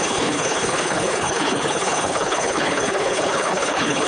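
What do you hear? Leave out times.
Lama helicopter hovering low overhead with a loud, steady rotor and turbine noise and a fast, even blade chop, holding position while it carries a slung concrete bucket.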